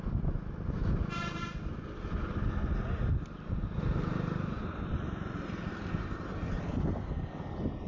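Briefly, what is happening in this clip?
Low engine and wind rumble of a motorcycle being ridden.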